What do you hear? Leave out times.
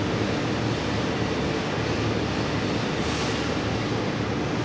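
Steady, unbroken din of factory machinery on a wire acid-cleaning line: a constant rumble and hiss with a low hum underneath.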